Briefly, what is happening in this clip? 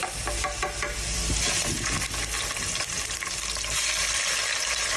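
Shallots and garlic sizzling in hot oil in a stainless-steel pot.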